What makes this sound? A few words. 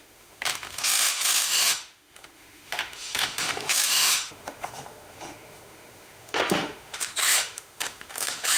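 impact driver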